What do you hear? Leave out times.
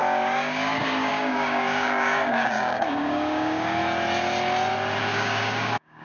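Back-to-back burnouts: engines held at high revs while the rear tyres spin and squeal. First a car.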